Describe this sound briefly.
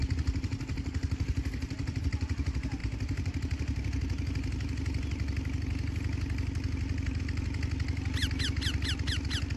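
An engine runs steadily with a low hum. Over it come shrill bird calls: short bursts of rapid chattering.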